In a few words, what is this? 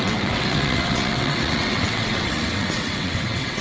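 tractor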